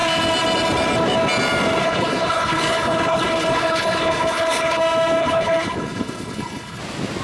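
Semi-truck air horns sounding in one long, steady blast that cuts off about five and a half seconds in, leaving street traffic noise.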